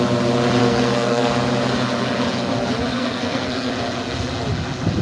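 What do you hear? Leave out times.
Agricultural spraying multirotor drone's propellers humming steadily overhead, the hum fading gradually as the drone flies off.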